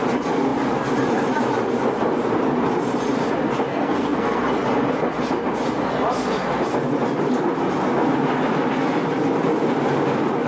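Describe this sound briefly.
Running sound of a JR East E217-series electric train with a Mitsubishi IGBT-VVVF inverter: a steady rumble of wheels on rail with clickety-clack.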